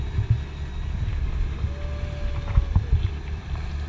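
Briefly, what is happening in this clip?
Tow boat's engine running under heavy wind buffeting on an action camera's microphone.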